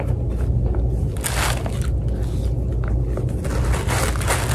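Rustling and scraping of a black velvet pouch and packaging being handled while candle accessories are taken out: a run of irregular soft crinkles and scrapes, busiest about one and a half seconds in and near the end.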